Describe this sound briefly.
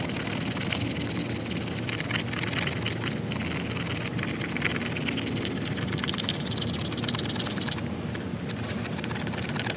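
Back of a Victorinox Fieldmaster's saw blade scraping fatwood into fine shavings.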